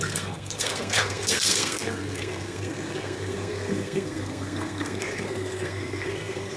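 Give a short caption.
Water running from a tap into a bathroom sink.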